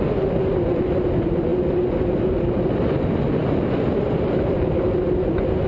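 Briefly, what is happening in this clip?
Loud, steady rush of airflow over a hang glider's wing-mounted camera in flight, with a slightly wavering hum running through it.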